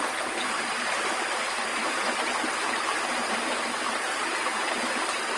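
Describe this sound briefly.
Steady rush of flowing water, like a stream, with no change in level.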